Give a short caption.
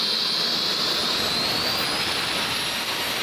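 JETPOL GTM100 micro jet engine running: a steady turbine whine over a jet roar at low power.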